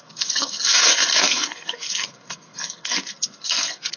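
Hockey trading cards being flipped and slid against each other in the hands: a run of crisp rustles and clicks, densest in the first two seconds, with a few more clusters near the end.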